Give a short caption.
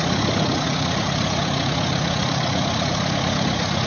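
Van's RV-8 aircraft's piston engine running steadily on its first run, cowling off and propeller turning.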